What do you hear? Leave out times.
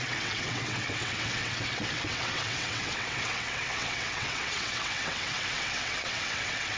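Minced meat and onions sizzling steadily in a non-stick frying pan while a silicone spatula stirs them.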